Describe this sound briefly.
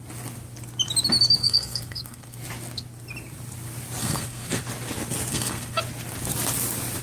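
Glossy catalog pages rustling, crinkling and flapping as a capuchin monkey handles and turns them on bedsheets.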